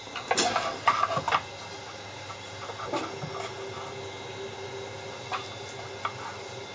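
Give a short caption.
Small handling taps and clicks as gloved hands move a silicone doll's arm and work on the wooden board.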